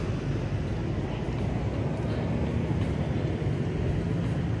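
Steady low rumble of street traffic, with engine noise running continuously and never letting up.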